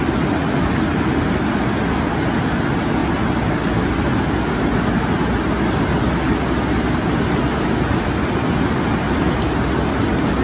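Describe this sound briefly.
Steady rushing of muddy floodwater pouring down a street.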